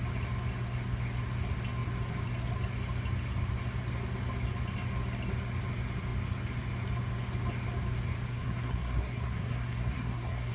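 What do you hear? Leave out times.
Reef aquarium equipment running: a steady low pump hum with water trickling and dripping.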